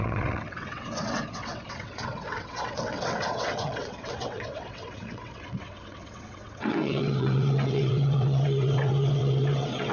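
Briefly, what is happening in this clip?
Diesel tractor and backhoe-loader engines working, with rattling and clatter.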